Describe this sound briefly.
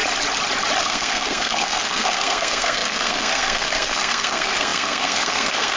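Water of a homemade cement tabletop rain fountain falling in thin streams from overhead spouts onto a ribbed step face and into the basin: a steady trickle and splash with small scattered drip ticks.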